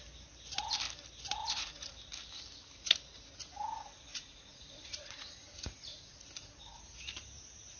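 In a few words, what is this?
plastic bag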